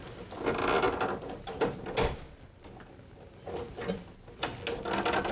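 Insulation being stripped off an electrical wire by hand: scraping and rustling with a few sharp clicks, the loudest about two seconds in. The insulation is tough and hard to strip.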